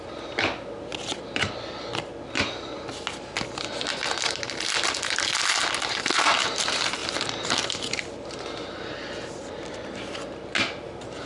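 Foil trading-card pack wrapper being torn open and crumpled by hand: a dense stretch of crinkling and tearing in the middle, with a few sharp clicks of cards being handled before it and one near the end.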